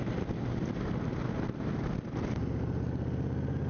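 Honda VTX 1300R's V-twin engine running under way, mixed with wind noise on the bike-mounted microphone. About two and a half seconds in, the wind noise drops back and the engine's low, steady note stands out.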